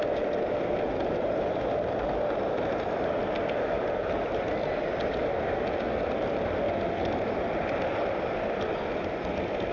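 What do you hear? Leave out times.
Large-scale model train running along its track, heard from a car of the train itself.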